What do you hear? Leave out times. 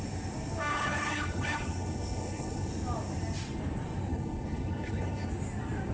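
Monte Generoso electric rack-railway car running uphill, heard from inside the passenger car with its windows open: a steady running noise and hum.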